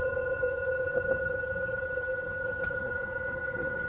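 Small hand-held Tibetan singing bowl, tuned to C5 at about 519 Hz, ringing on after being struck and slowly fading, its steady tone wavering regularly.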